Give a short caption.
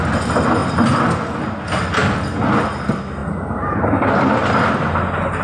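Tracked hydraulic excavator working, its diesel engine running with a steady low hum while it digs and loads rock into a dump truck. Uneven rattling and several sudden clatters of stone and steel.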